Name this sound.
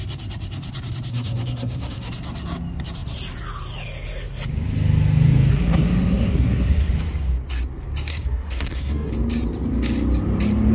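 sander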